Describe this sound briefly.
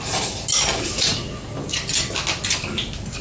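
Chopsticks and spoons clinking and tapping against ceramic soup bowls as people eat noodle soup.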